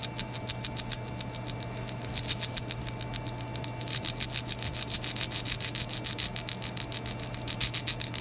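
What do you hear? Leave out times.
Laser engraver stippling an airsoft gun's grip: a steady machine and fan hum under rapid, even ticking as the beam works the surface. The pulse frequency is set high enough that the laser is starting to cut rather than mark.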